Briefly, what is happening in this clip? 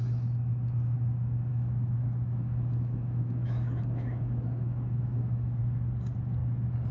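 Cabin running noise of an N700 series Shinkansen at speed: a steady low hum under a rushing roar.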